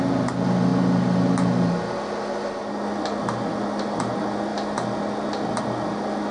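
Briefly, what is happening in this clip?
Stepper motors of a retrofitted Emco F1 CNC mill humming as the table is jogged for a dial-indicator check.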